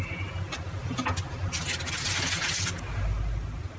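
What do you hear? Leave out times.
Food-prep handling sounds.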